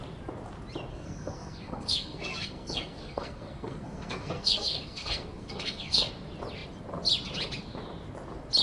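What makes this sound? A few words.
bird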